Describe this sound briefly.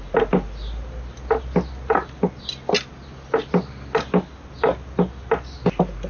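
A broad kitchen knife chopping on a wooden cutting board.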